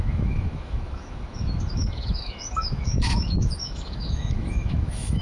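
Tui singing: a quick run of short, high whistled notes and slurred glides, starting about one and a half seconds in, with two sharp clicks mixed in. A low, uneven rumble runs underneath.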